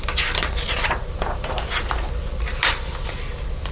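Pages of a hardcover picture book being handled and turned: soft paper rustling, with one sharp snap a little under three seconds in.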